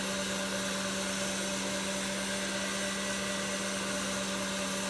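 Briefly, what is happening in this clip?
KitchenAid stand mixer's motor running steadily, driving its pasta roller attachment.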